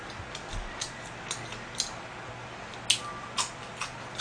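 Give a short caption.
Close-up chewing of pizza: scattered sharp mouth clicks and smacks.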